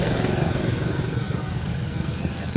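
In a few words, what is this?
vehicle engine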